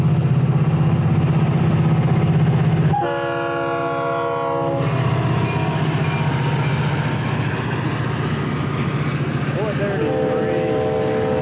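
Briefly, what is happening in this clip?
Florida East Coast diesel locomotive 433 approaching with a steady engine drone that grows louder as it nears.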